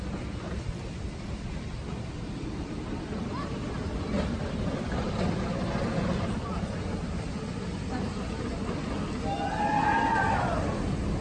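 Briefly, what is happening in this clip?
Open-air amusement-park background: a steady low rumble with indistinct crowd voices.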